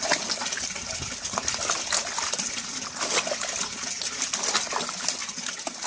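Water sloshing and trickling in a plastic bucket as a cat is washed by hand. Near the end, the cat gives one long, loud meow that rises and then falls in pitch.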